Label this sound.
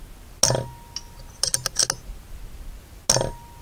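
air rifle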